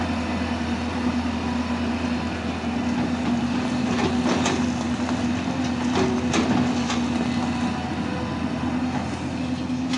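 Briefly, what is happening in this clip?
Hyundai crawler excavator's diesel engine running steadily, with two spells of loud scraping and clattering as the bucket works into the rock and earth.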